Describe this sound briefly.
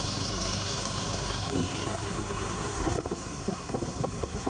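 Motorcycle engine running steadily while riding.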